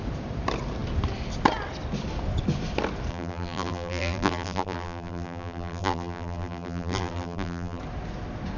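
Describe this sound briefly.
Tennis rally.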